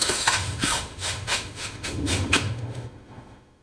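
A metal spoon scraping against a stainless steel bowl, stirring a grainy mix of powdered sugar and oil in quick, even strokes, about four a second. The strokes fade out about three seconds in.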